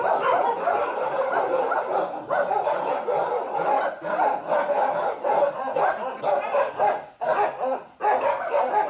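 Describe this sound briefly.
Several kennelled shelter dogs barking at once in a continuous, overlapping chorus, with a few brief lulls.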